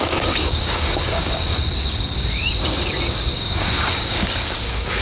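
A steady, high-pitched insect trill carries on throughout. Brush rustles and footsteps sound just after the start, and there are a couple of faint short chirps about halfway through.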